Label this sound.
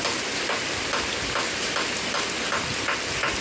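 rain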